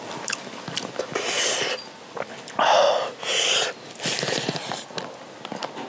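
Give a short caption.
Close-miked eating sounds of a person chewing snail curry and rice: irregular wet smacks and clicks of the mouth, with a few longer sucking sounds as snails are drawn from their shells.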